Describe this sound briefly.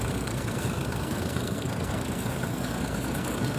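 Sonalika DI 35 tractor's diesel engine running steadily as the tractor drives at road speed, heard close up from on board.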